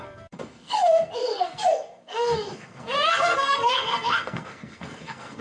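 Toddler laughing in several high-pitched bursts, the longest about three seconds in.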